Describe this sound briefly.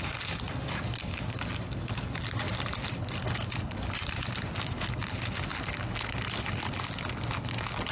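Thin clear polyethylene zip-lock bags of plastic model-kit parts crinkling as they are handled and pulled open.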